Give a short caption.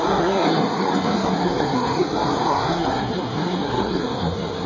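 Fire ladder truck's engine running as the truck drives away.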